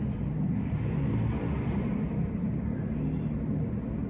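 Steady low background rumble, with nothing in the picture or the words to say what makes it.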